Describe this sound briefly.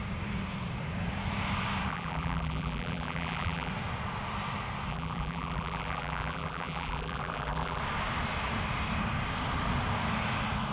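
Airbus A350 jet engines running, a steady rumble with a broad hiss that slowly grows louder.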